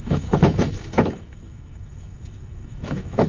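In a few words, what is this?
insect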